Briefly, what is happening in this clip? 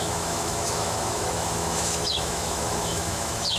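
Honeybees buzzing in a steady low hum from an opened hive.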